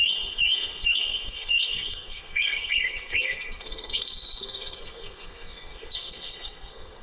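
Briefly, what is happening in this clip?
Small birds calling and singing over a steady background noise.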